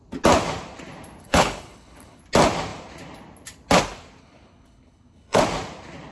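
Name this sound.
rifle gunfire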